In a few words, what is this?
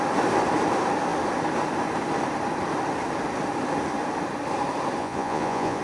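motorcycle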